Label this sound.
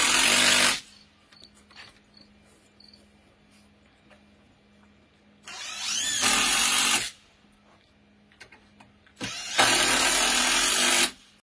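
drill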